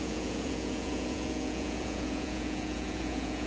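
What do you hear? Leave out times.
Vardhman track combine harvester's engine and machinery running steadily while its unloading auger pours threshed paddy into a trailer: a constant loud drone with a steady hum.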